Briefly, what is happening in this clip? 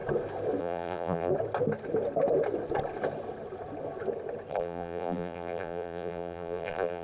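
Underwater hockey heard through an underwater camera: a steady muffled churning of water from the finned players, with sharp clicks and knocks of sticks and puck on the tiled pool floor scattered through.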